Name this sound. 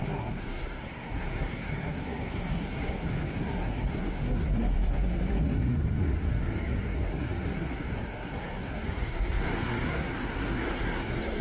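ocean waves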